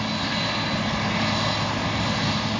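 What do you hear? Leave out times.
Claas Lexion 630 combine harvester running steadily while harvesting wheat: a continuous engine drone and machinery hum, with a thin high whine over it.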